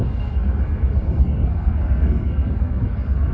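Low, steady rumble of the ferry Ulysses' diesel engines and funnel exhaust as she pulls away from her berth.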